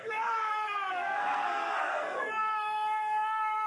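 Group of men shouting a political slogan together in long, drawn-out calls: two held calls, the first dropping in pitch at its end about halfway through.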